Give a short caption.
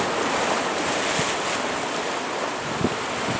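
Atlantic surf washing over and around shore rocks, a steady rush of churning white water.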